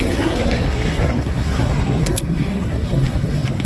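Steady low rumble aboard a small inflatable boat at sea, with a single sharp click about two and a half seconds in.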